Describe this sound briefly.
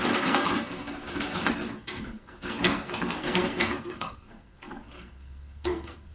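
A household sewing machine more than 40 years old stitching denim in several runs of rapid needle clatter, separated by short pauses.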